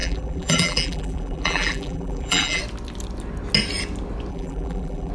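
Metal fork scraping and clinking against a plate as pasta is scooped up, several sharp strokes with the loudest about halfway through.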